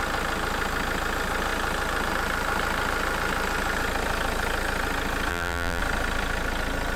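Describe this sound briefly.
Kubota MX5800 tractor's four-cylinder diesel engine idling steadily, heard close to the open engine bay. It is running okay again now that a squirrel nest has been cleaned out from under the hood.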